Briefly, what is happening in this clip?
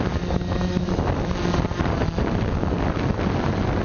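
Multirotor drone's electric motors and propellers whirring, the pitch sliding up and down again and again as the throttle changes while it descends.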